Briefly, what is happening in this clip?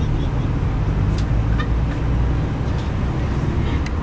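Cabin sound of a 2002 MCI D4000 diesel coach on the move.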